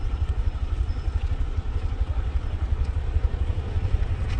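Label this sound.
engine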